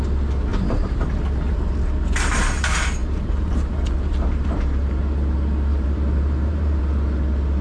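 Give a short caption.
Hitachi excavator's diesel engine, heard from inside the cab as a steady low drone.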